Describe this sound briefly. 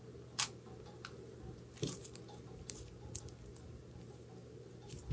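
Slime being stretched, folded and squeezed by hand, making irregular small clicks, pops and crackles.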